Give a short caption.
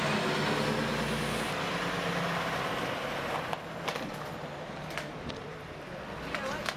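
A truck engine running steadily.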